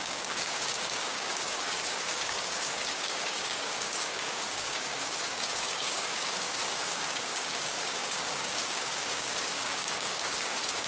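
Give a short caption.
Steady rain, an even, unbroken hiss of falling drops with fine specks of individual drops through it.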